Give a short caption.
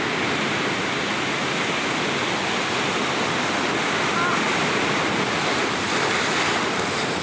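Ocean surf breaking and washing over a rocky shore in a steady, continuous rush.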